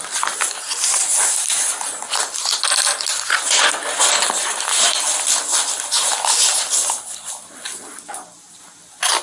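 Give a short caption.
Crinkling and rustling of plastic and paper packaging being opened and handled close up: a gunshot-residue swab kit being unwrapped. It comes in bursts of crackles with short pauses.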